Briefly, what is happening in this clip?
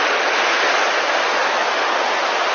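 Steady rushing of water pouring over a small waterfall, an even hiss with no rhythm.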